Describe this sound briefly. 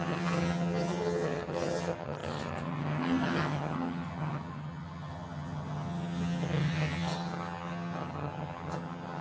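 A string of sports and performance cars accelerating hard past one after another, each engine revving up, shifting and falling in pitch as it goes by.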